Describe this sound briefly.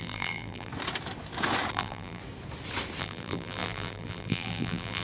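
Groceries being loaded into the back of an SUV.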